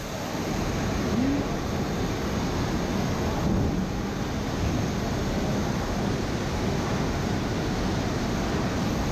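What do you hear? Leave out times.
Steam boiler hissing: a loud, steady rush of escaping steam.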